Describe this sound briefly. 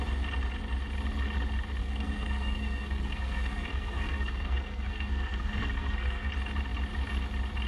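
Cruiser motorcycle's engine running steadily at road speed, with heavy low wind and road rumble on the bike-mounted camera.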